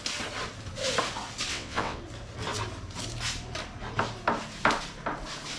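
Irregular sharp knocks and clicks of kitchen work: a knife cutting vegetables on a plastic cutting board, with utensils and dishes knocking on the counter.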